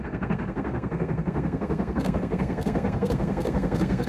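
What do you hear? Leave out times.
GWR 4200-class 2-8-0 tank engine No. 4277 working uphill with a train of coaches.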